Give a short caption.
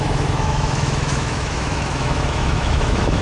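Steady road traffic noise from moving along a busy city street, with cars and motorbikes running close by and a heavy low rumble.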